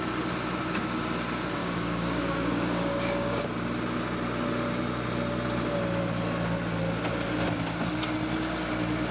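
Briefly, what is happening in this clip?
Bobcat S185 skid-steer loader's four-cylinder diesel engine running loudly, its note shifting up and down as the loader drives and works.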